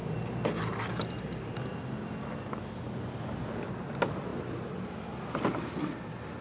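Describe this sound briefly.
Cardboard toy packaging being handled.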